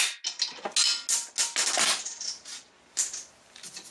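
Metal hand tools clinking and clattering against metal: a quick run of sharp clinks, one with a brief ring, thickest in the first two seconds, then a few lighter ticks.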